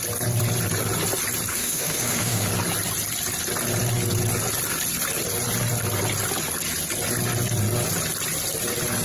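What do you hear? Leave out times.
Electrolux LT12F top-loading washing machine agitating during its rinse cycle.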